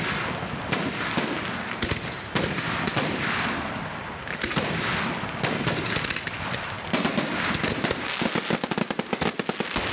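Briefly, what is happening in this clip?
Aerial firework shells bursting.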